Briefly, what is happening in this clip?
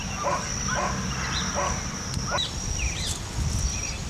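A dog barking in repeated short runs, over a steady high-pitched whine.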